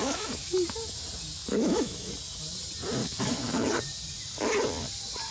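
Macaques giving a few short calls, the loudest about one and a half seconds in, over a steady high insect drone.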